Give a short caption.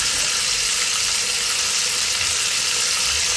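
Raw chicken thigh pieces sizzling in hot oil in a pan as more pieces are laid in.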